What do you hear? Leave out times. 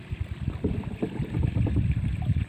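Water lapping and slapping against the side of a small fishing boat in irregular, uneven knocks over a low, choppy wash.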